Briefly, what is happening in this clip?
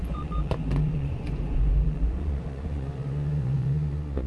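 A 1-ton box truck's engine heard from inside the cab, running steadily while stopped in traffic.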